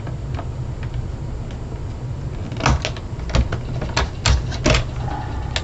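Sharp plastic clicks and taps, about eight within two seconds starting about three seconds in and one more shortly after, as a paper trimmer's clear plastic guide rail is set down and lined up on scrapbook paper on a cutting and scoring board.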